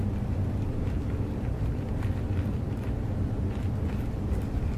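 Plastic zip-top bag crinkling and ticking faintly in the hands as slime is kneaded inside it, over a steady low hum.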